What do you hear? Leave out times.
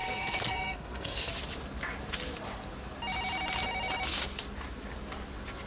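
Telephone ringing.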